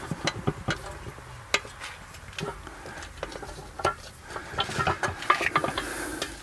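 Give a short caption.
Irregular metallic clicks, taps and clinks of hands working the hose fittings and hub of a wall-mounted Eley metal garden hose reel, checking that everything is tightened in place.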